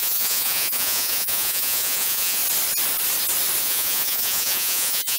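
Pressure-washer wand spraying down a chainsaw's body: a steady hissing spray.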